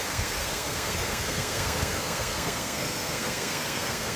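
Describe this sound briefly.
Steady rush of a waterfall of about 20 m pouring down a rock cliff into a plunge pool.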